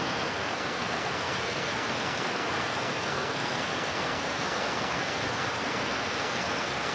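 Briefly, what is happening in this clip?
Heavy rain pouring down in a steady, dense hiss, getting slightly louder as it goes on.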